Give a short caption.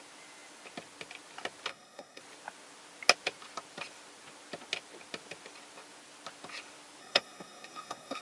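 Sharp plastic clicks of the Toyota Innova Crysta's steering-wheel menu switches being pressed, irregularly spaced and sometimes in quick runs, over a faint steady hum.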